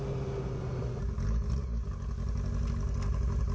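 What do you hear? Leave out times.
Honda CB400 Super Four's inline-four engine heard from the rider's seat while riding.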